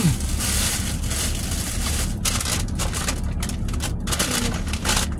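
Takeout food packaging being handled: rustling and crinkling in irregular bursts with short breaks.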